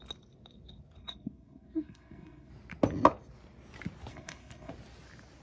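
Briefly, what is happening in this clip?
A cat chewing a dried sardine (niboshi), a scatter of small crisp crunches.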